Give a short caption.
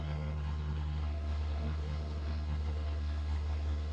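Steady low diesel drone from a KAI Taksaka passenger train at the platform.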